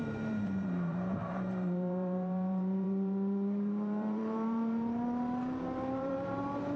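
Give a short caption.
Nissan 350Z's V6 engine heard from inside the cabin under hard driving.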